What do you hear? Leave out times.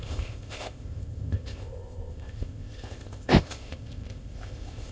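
Shovel blade being driven into soil and banana roots in several sharp strikes.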